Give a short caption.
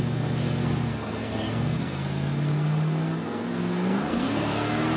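Off-road 4WD vehicle's engine accelerating and revving, its pitch climbing.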